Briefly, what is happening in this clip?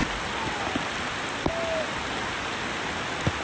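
Rain falling steadily on a camping tarp, a constant hiss with sharp hits of single large drops striking the fabric.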